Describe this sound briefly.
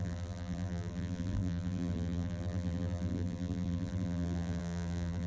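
ATV engines running under load, engine speed rising and falling, as a stuck Kawasaki Brute Force 750 quad is towed out of a mud hole on a steel cable by another quad.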